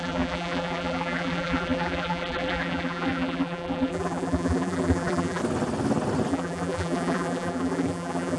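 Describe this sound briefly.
Black Hawk helicopter's rotors and twin turbine engines running steadily overhead as it carries a slung chairlift tower section on a long line.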